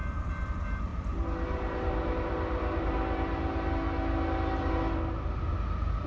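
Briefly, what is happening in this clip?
Air horn of a CSX GE ES44AC-H locomotive leading a freight train, sounding a chord in long blasts with two brief breaks, over the rumble of the approaching engines and wheels.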